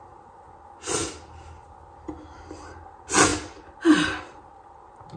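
A woman's sharp breaths: three short rushes of breath through the nose and mouth, one about a second in and two close together a little past the middle, the last ending in a brief voiced sigh that drops in pitch.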